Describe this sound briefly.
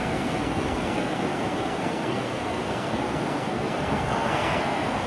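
Ocean surf breaking and washing against a rocky shore, a continuous rushing wash with wind buffeting the microphone.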